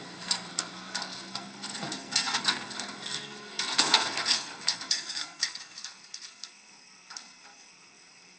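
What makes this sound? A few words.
4WD vehicle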